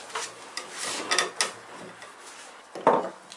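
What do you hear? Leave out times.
Irregular wooden knocks and clunks as wooden blocks and hand tools are handled, set down and knocked on a wooden workbench, some in quick clusters.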